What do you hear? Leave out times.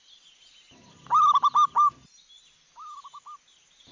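Zebra dove (perkutut) cooing.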